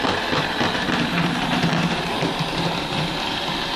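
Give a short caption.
Trix H0 model of the DB class 724 Indusi test railcar running slowly with its sound module off. Its motor and metal body make a rolling, humming rumble on track without sound damping.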